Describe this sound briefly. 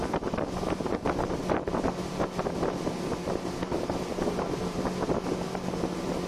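A small boat's motor running at a steady speed under way, a constant hum over the rush of noise.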